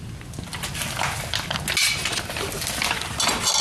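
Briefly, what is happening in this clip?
Scattered metallic clinks and rattles of hand tools and exhaust hardware being worked under a car.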